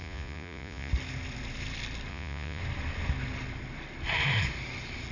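Engines of a 57-foot Bertram sportfishing boat running steadily, with water rushing and splashing along the hull and wind on the microphone. A single short thump about a second in, and a brief louder rush of water about two-thirds through.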